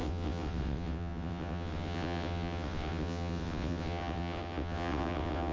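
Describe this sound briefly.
Steady wind noise buffeting an action camera's microphone during a fast run down a groomed slope, mixed with the hiss and scrape of sliding on hard-packed snow.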